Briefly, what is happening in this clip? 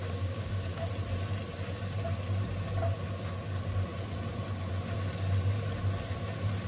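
A steady low motor hum with an even hiss over it, unbroken throughout.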